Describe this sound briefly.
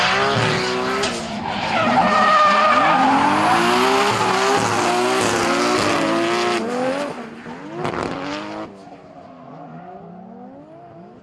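Two drift cars sliding in tandem: their engines rev up and down over and over while the tyres screech and hiss in the slide.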